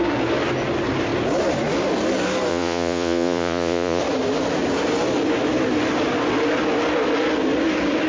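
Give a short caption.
A field of dirt late model race cars' V8 engines running hard together as they race around the dirt oval, a steady, dense drone with no single car standing out.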